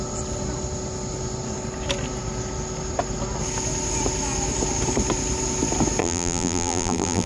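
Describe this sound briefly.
Steady chorus of insects chirring outdoors, with a high continuous tone.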